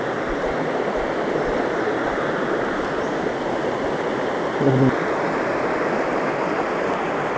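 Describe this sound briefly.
Shallow rocky forest stream rushing over stones: a steady, loud rush of water.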